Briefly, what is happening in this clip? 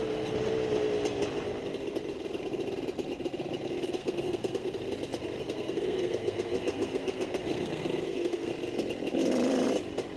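Dirt bike engine revving under load, its pitch rising and falling with the throttle.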